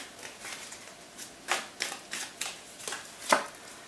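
Tarot cards being handled: shuffled and drawn by hand, heard as a faint string of short, irregular card flicks and slaps, the sharpest about three and a half seconds in.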